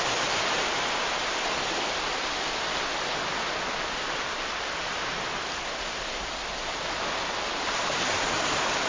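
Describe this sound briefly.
Ocean waves washing onto a shore.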